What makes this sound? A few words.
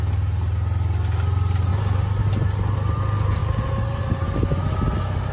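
skid steer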